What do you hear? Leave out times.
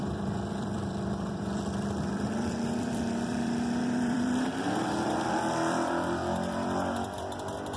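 A drag car's engine holding steady revs at the starting line, stepping up slightly.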